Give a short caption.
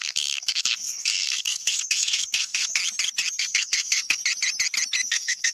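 Recorded swiftlet calls used as a swiftlet-house lure. Edible-nest swiftlets keep up a dense, continuous chatter of rapid high chirps and clicking twitters.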